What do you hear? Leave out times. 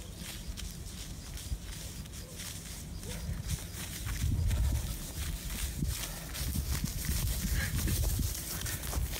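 A person running down a hill through tall grass.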